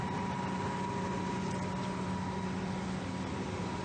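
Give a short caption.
Case IH 8230 combine harvester's diesel engine and drivetrain running steadily, heard from inside the cab as the machine drives, a constant drone with a thin whine over it.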